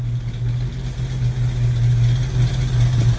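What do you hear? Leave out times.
1966 Mustang coupe's V8, a 289, running at low speed with a steady low exhaust hum. It grows louder as the car rolls up toward the listener.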